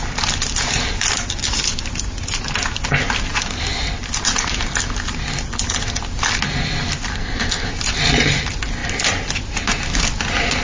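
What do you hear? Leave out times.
Clear plastic shrink-wrap on a CD box set being picked at and peeled off by fingers: scattered small crinkles and clicks.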